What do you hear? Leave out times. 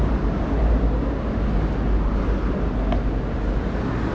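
Road traffic passing: a steady rumble of engines and tyres.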